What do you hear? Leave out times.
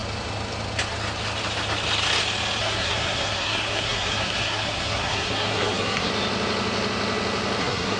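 Engines idling steadily, a low even hum.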